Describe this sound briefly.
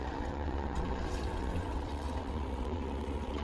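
Heavy truck engine running steadily, the sound of the machinery that feeds the concrete bucket during a concrete pour.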